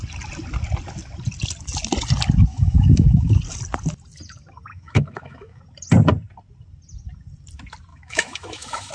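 Water splashing and lapping around a small wooden boat as it is worked along with a long oar, loudest in the first few seconds. It is followed by quieter water with a few sharp knocks.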